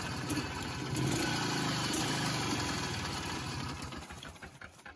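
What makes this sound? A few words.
motorcycle engine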